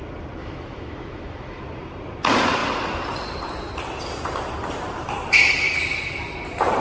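Table tennis rally: the ball clicks sharply back and forth off the paddles and the table, several hits a second, starting about two and a half seconds in, with a few louder hits that ring on briefly in the large room.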